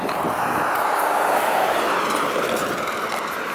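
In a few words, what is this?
car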